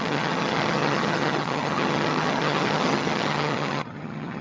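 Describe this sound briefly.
KiHa 40 diesel railcar's original DMF15HSA engine running steadily under load, heard from inside the car together with wheel and rail noise.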